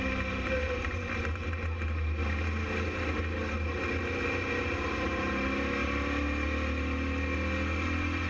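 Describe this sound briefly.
Onboard sound of an SK Modified race car's small-block V8 running hard at racing speed. Its pitch rises and falls as the driver gets on and off the throttle around the laps.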